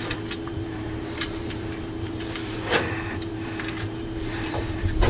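Metal laser head assembly being handled and fitted onto the gantry of a CO2 laser engraver: a few light clicks, one sharper about halfway through, and a cluster of louder knocks near the end, over a steady low hum.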